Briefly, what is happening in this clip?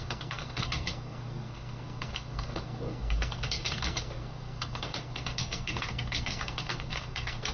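Typing on a computer keyboard: quick runs of keystrokes broken by short pauses, over a steady low hum.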